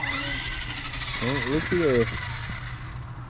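Toy remote-control monster truck's electric motor whining, spinning up quickly and then winding down over about three seconds.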